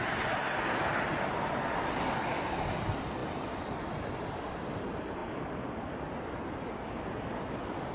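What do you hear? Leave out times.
A vehicle passing on a wet road.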